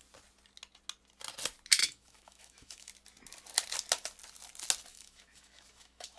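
Hands opening a small cardboard trading-card box, with irregular crinkling and tearing of its wrapping and cardboard. The crackles come in two clusters, the sharpest about two seconds in.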